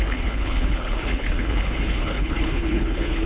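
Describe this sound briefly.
Helicopter in low flight, heard from a camera on its airframe: steady turbine and rotor noise over a heavy low rumble.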